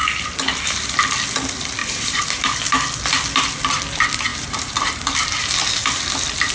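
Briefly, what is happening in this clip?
Black pepper, cumin seeds, urad dal and dry red chillies sizzling in a tablespoon of hot sesame oil in a small pan, stirred with a steel spoon, with frequent sharp clicks over a steady hiss. The spices are being fried until the urad dal turns red.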